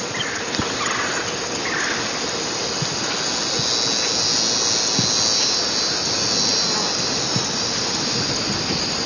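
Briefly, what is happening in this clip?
Steady high-pitched insect chorus.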